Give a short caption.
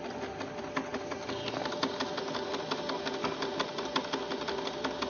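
Canon PIXMA iP2770 inkjet printer running a nozzle check print: its motors whir steadily with rapid clicking from the carriage and paper feed.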